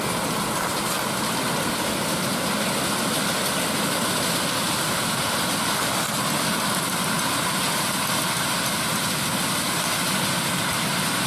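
A 7¼ inch gauge live-steam model of a Queensland Rail BB18¼ class locomotive running along the track with its riding cars, making a steady running noise with a few faint clicks.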